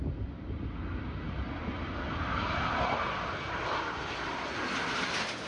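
Three Red Arrows BAE Hawk T1 jets with Rolls-Royce Turbomeca Adour turbofans flying low overhead in formation. Their jet noise is loud and steady and peaks about halfway through as they pass over.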